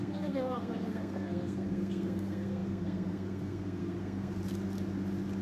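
A steady, low mechanical hum runs throughout, with faint voices in the background. A short paper rustle comes near the end.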